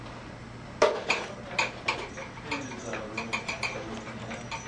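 Rolling aneroid blood pressure stand being wheeled along with footsteps: a loud knock about a second in, then irregular clicking and rattling about two to three times a second over a faint low hum.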